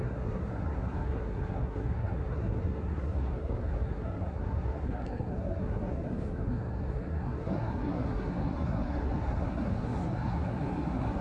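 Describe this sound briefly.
Electric locomotive standing at the platform with its auxiliary machinery (blowers and compressor) running.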